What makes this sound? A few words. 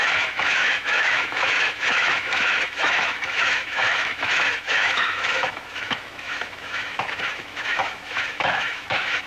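axe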